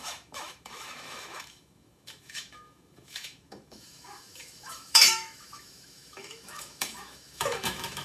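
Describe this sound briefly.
Metal spoon scraping and tapping against a stainless steel strainer and mixing bowl while cucumber juice is strained, in scattered clinks and knocks.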